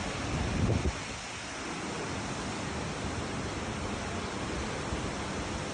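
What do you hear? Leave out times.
Whitewater of a mountain river rushing over a rocky cascade in a gorge: a steady, even roar.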